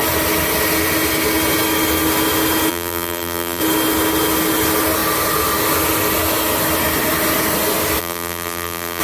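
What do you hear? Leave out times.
BlowPro handheld hair dryer running on its highest, hottest setting.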